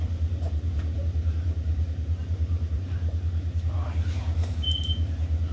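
A steady low hum with a brief high-pitched beep about five seconds in.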